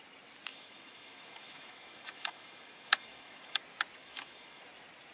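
Small sharp clicks and taps, about seven in a few seconds, as the home button and its flex connector are fitted back into an iPhone 6 display assembly by hand.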